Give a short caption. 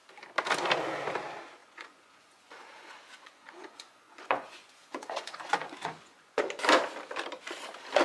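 Handling noise from small plastic kitchen appliances being taken out of a plastic storage bin: scattered clatters and knocks.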